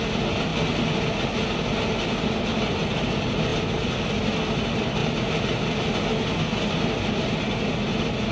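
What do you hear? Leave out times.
Vertical wood powder mill running steadily: a loud, constant hum with a strong hiss that never changes in level.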